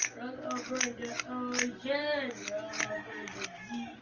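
A series of sharp clicks, about six, the loudest a quarter second in, from a small metal tube being handled and worked by hand. A voice is heard faintly in the background over them.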